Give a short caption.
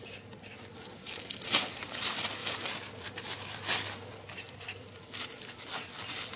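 Chickens scratching and pecking through dry leaf litter: irregular bursts of leaves rustling and crinkling.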